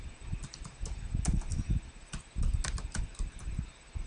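Irregular light clicks and dull low knocks, typical of keys being pressed on a computer keyboard.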